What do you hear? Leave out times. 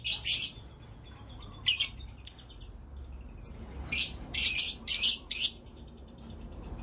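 Lovebird's ngekek: long runs of rapid, high-pitched chattering trills.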